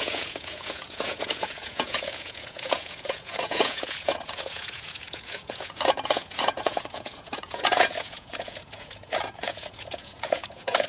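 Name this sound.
aluminium foil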